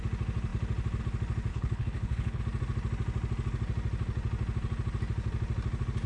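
Bajaj Dominar 250's single-cylinder, liquid-cooled engine idling with a steady, even beat while the motorcycle stands still in traffic.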